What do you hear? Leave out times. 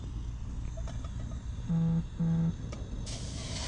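Blue butane cartridge camping stove being lit with matches: a few small clicks.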